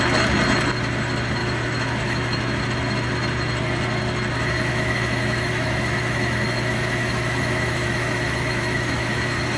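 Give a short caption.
Logan 10-inch metal lathe running steadily with a strong low motor hum while a boring bar takes a pass inside an aluminium bore.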